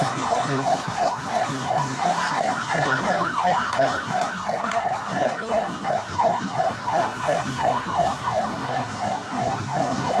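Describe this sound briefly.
Vehicle siren sounding a fast yelp.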